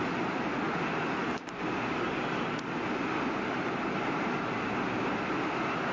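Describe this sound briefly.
A loud, steady background din with no clear source.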